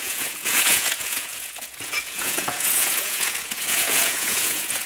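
Plastic bubble-wrap packaging rustling and crinkling as hands pull it open.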